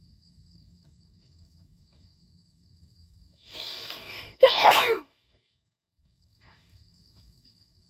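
A single loud sneeze: a breathy intake lasting most of a second, then a sharp, explosive burst. Steady high-pitched insect chirring runs underneath.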